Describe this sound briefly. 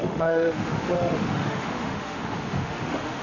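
Sea surf washing and lapping, mixed with wind buffeting the camcorder microphone.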